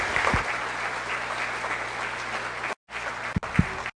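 Audience applauding. The sound cuts out to silence twice briefly, about three and four seconds in, and a couple of low thumps come near the end.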